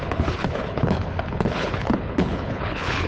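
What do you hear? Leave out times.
Many aerial fireworks going off at once: a dense, nonstop barrage of bangs, pops and crackles, some near and some farther off. A few short high whistles, some falling in pitch, sound through it.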